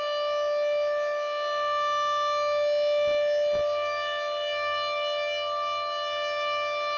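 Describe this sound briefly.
HOR Super Sirex dual-horn rotating storm siren sounding a steady Alert tone, getting louder and softer as the horns turn.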